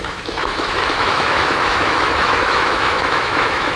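Audience applauding, starting a moment in and holding steady.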